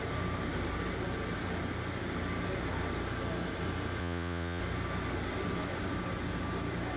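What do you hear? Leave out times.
Rubber-tyred automated people mover running through a tunnel, heard from inside the car.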